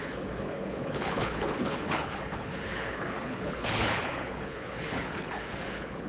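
Indoor ice hockey rink ambience during a stoppage in play: skates scraping on the ice and scattered clicks over a steady low hum, with one short, loud scraping hiss about four seconds in.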